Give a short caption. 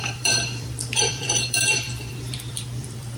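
Light clinks of cutlery against dishes: about half a dozen separate taps, each with a short high ring, over a steady low electrical hum.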